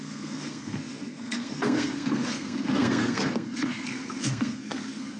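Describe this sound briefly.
Irregular knocks and thuds of someone banging and pushing on a stalled elevator's closed metal doors, over a steady low hum.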